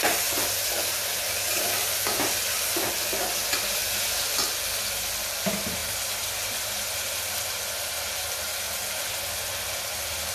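Chopped onions and tomatoes sizzling in hot oil in an aluminium pressure cooker. A steel spoon scrapes and knocks against the pot over the first half as they are stirred, then the steady sizzle carries on alone.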